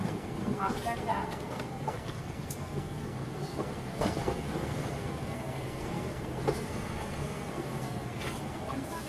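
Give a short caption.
Inside a moving 2010 NABI 416.15 40-foot suburban bus: the Cummins ISL9 diesel engine and road noise run steadily.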